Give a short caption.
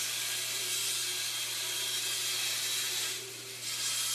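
Band saw running with a steady motor hum while its blade cuts a curve through a round wooden disc.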